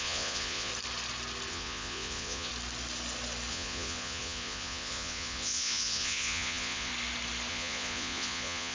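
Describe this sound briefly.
Rub-coated pork pieces frying in hot oil in a cast iron skillet: a steady sizzle with fine crackling.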